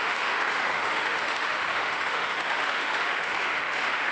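Members of parliament applauding: many people clapping at once, a steady, even patter of applause.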